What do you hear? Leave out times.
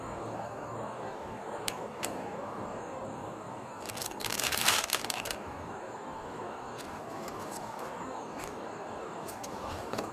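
Crinkling packaging of a Haldiram's soan papdi pack.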